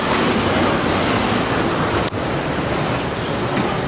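Steady rushing, rumbling noise of a moving chairlift ride, with a short dip a little over two seconds in.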